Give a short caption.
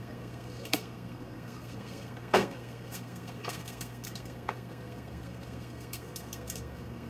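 Scattered light clicks and knocks of small objects being handled.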